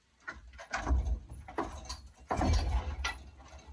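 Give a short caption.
A raccoon hide being pulled and worked down off a hanging carcass by hand.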